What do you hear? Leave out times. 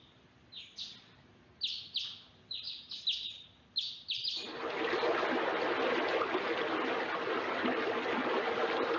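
Played-back natural-sound maskers: a bird twittering in a quick run of short, high chirps.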